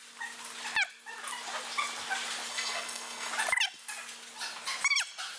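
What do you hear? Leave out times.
Dogs whimpering and yelping in an indoor training hall, with four short, sharp high squeaks standing out, over a steady low hum.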